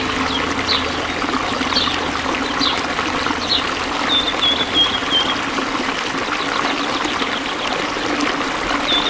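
River water rushing over rocks below a waterfall with a steady hiss, with a bird calling over it: short falling chirps about once a second at first, then two short runs of high notes, one midway and one near the end.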